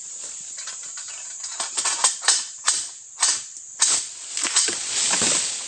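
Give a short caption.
Mechanical egrek sentak harvesting pole, the sickle jerked against the oil palm's frond stalks, giving a string of sharp, irregular clacks and knocks, some in quick clusters. A steady high-pitched whine runs underneath.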